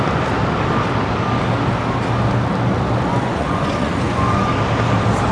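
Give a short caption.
City street traffic noise.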